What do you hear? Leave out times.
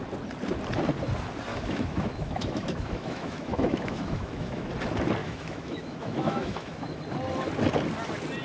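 Wind buffeting the microphone over water splashing and lapping against a moving boat's hull, uneven and gusty.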